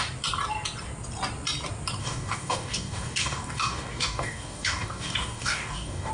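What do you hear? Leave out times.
Eating sounds.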